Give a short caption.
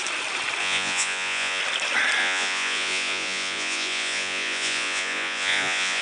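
Small hill stream running steadily.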